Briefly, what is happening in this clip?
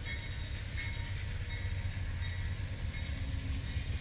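Amtrak passenger train rolling into the station.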